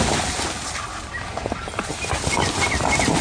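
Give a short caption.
Loose rocks being pulled and shifted on a heap of rubble stones and earth: a few sharp knocks of stone on stone.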